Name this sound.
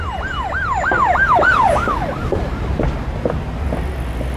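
siren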